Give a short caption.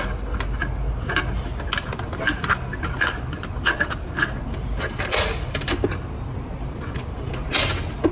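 A key clicking and rattling in the emergency key cylinder of a zinc-alloy smart lever-handle door lock as it is inserted and turned to unlock, with the lever handle being worked.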